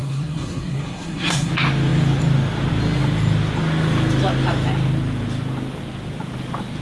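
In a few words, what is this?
ambience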